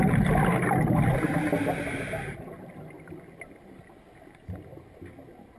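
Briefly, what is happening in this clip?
Scuba diver's regulator exhausting bubbles on each exhale.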